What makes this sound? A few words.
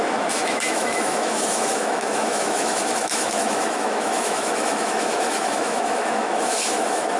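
tap water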